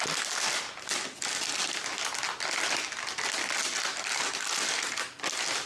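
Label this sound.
plastic bag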